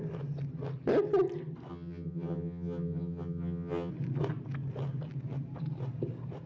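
Close-up chewing of crunchy raw ambarella (kedondong) fruit: a quick run of crisp crunches over a steady low hum, with a short louder voiced murmur about a second in.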